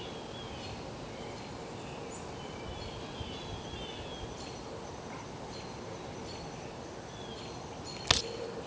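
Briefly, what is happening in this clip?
Small birds chirping on and off over a steady background noise.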